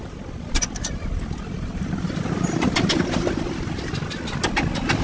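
Sharp metallic clinks and knocks of hand tools on a truck's steel leaf spring assembly, the loudest about a second in and another near the middle, over a steady low rumble.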